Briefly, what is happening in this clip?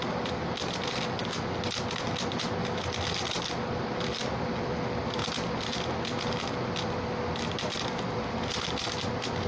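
Xin Lexin stickerless 3x3 speedcube being turned fast during a solve, its layers clacking in quick flurries with brief pauses between, over a steady faint hum.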